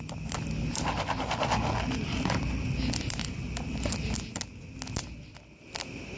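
Scattered sharp pops and crackles from a wood fire and from popcorn popping inside a foil popcorn pan held over it, with one louder crack about four and a half seconds in.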